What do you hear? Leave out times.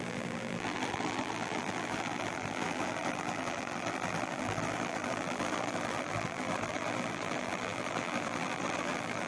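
Rain-swollen, muddy river water spilling over a low concrete weir and churning below it.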